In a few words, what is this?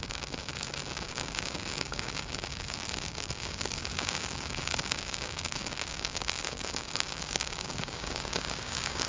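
campfire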